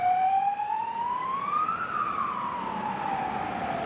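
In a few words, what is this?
siren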